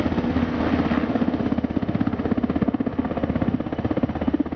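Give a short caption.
NH90 Sea Lion helicopter in flight, its main rotor and twin turboshaft engines running with a steady low drone and a set of steady whining tones.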